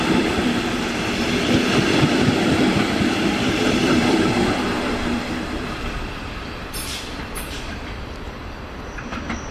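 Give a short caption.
Electric double-deck push-pull regional train passing close by and running away round a curve.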